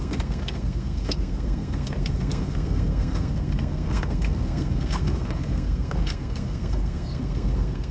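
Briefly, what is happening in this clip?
Cabin sound of a Toyota Land Cruiser 100 V8 rolling slowly down a rocky dirt track: a steady low engine and drivetrain rumble, with frequent sharp clicks and knocks as the tyres go over loose stones and the body rattles.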